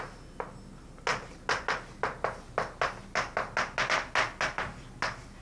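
Chalk tapping and clicking against a blackboard as a line of formula is written. A few separate taps come first, then a quick run of about five a second, which stops shortly before the end.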